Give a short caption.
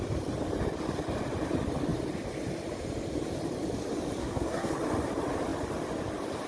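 Sea surf breaking on a sandy beach.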